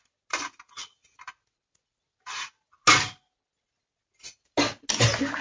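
A run of short kitchen-utensil scrapes and knocks against a cooking pan, the loudest about two and a half seconds in. Near the end, a spatula stirs through the pumpkin pieces simmering in the pan.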